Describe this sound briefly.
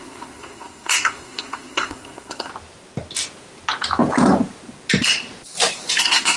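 Scattered clicks, taps and scrapes of plastic parts and small screws being handled as a Roomba's brush-module housing is unscrewed with a small screwdriver and its old brush motor taken out.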